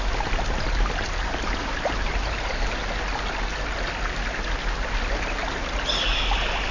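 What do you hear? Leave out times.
Steady rush and trickle of a small mountain creek.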